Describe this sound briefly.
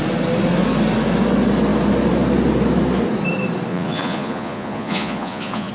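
Natural-gas-powered automated side-loader garbage truck at work: the engine runs steadily while the air brakes let out loud hisses.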